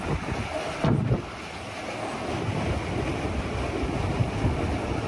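Melges 24 sailboat sailing fast downwind, its hull rushing through waves with water and spray hissing along the side, and wind buffeting the microphone. A brief loud thump about half a second in.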